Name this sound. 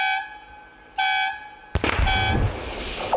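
warning horn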